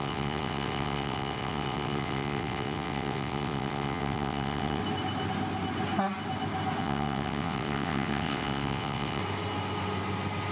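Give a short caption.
Heavy diesel road-construction machinery running steadily with a low engine drone.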